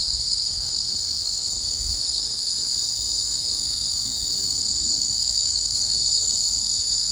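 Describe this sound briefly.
Steady, high-pitched chorus of crickets.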